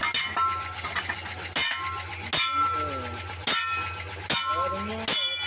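A hammer strikes the steel rim and split lock ring of a truck wheel, seating the ring in place. About seven irregular metallic clangs in under six seconds, each ringing briefly.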